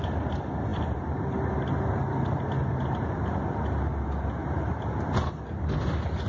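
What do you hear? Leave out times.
Steady drone of a long-distance coach's engine and tyres on the highway, heard from inside the passenger cabin while cruising.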